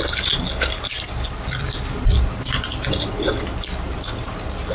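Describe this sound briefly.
Close-miked eating: wet chewing of rice and tomato stew, a wooden spoon scooping from the plate, and bites into a fried chicken drumstick.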